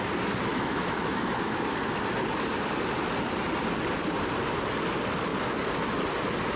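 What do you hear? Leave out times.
Creek water rushing over rocks in a small cascade, a loud, steady hiss of running whitewater.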